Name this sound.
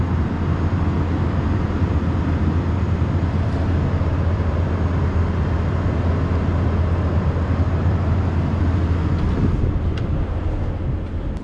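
urban background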